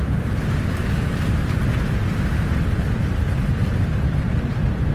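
Steady coastal wind with a low rumble, over the continuous hiss of distant surf breaking on the beach.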